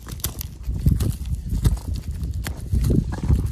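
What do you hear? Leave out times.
Small pebbles and gravel clicking and grating against each other as fingers dig and sort through stony soil, irregular sharp clicks over a low rumble.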